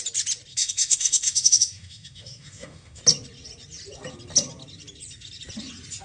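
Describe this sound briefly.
Male sunbird singing.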